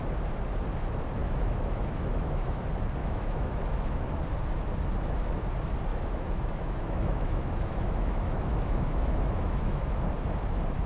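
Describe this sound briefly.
Wind buffeting the Insta360 X4's built-in microphone, fitted with wind muffs, while riding an e-bike at speed.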